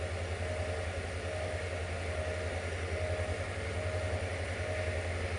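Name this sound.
crossing signal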